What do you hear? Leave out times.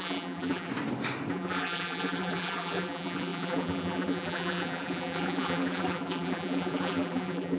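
Metal fabrication shop noise: repeated knocks and clanks of aluminium frame parts being handled and worked, over a steady low machine hum, with a few short stretches of harsher noise.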